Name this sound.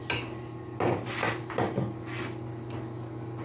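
arc welder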